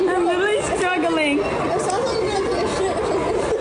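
Chatter of several people talking at once, with one voice standing out from about half a second to one and a half seconds in.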